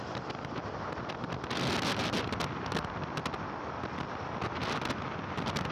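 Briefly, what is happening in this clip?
Wind buffeting the phone's microphone on a moving two-wheeler at highway speed.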